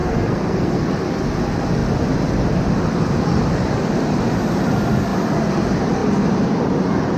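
Steady low rumble of a vehicle under way, even throughout with no sharp events.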